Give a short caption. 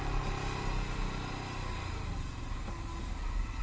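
Can-Am ATV engine running at low speed on a rough dirt trail, its pitch rising and falling as the throttle is worked on and off.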